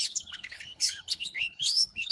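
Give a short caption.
Oriental magpie-robin singing long phrases of rapid, varied whistles and chirps, with short pauses between phrases.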